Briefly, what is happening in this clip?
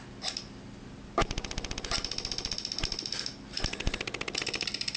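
Airsoft rifle firing in a firefight: a few single shots.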